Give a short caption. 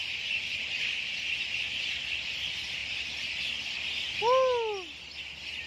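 A large flock of roosting birds chattering in the trees, a dense, steady high twittering.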